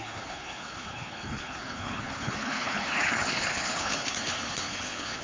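A grass and brush fire burning: a low rumbling hiss that swells louder about three seconds in, with a few sharp pops just after, mixed with wind on the microphone. Faint, evenly repeating high insect chirps run underneath.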